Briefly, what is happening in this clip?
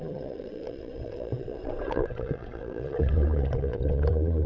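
Muffled underwater sound from an action camera held below the surface: a steady hum over low rumbling, with gurgling and scattered sharp clicks.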